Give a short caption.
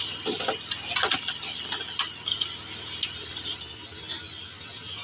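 Flat ribbon scanner cable being fitted into its connector on an inkjet printer's logic board.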